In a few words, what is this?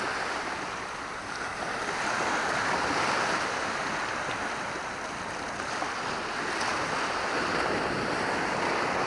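ocean waves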